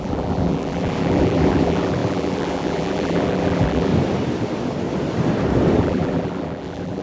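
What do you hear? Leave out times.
Ocean surf.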